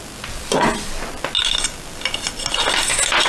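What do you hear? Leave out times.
Scattered light clicks and knocks of a 3D-printed plastic part and a USB cable being handled and set down on a wooden tabletop.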